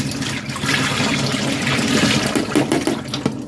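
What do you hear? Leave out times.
Water pouring and splashing through a metal mesh strainer into a kitchen sink as cantaloupe seeds are rinsed.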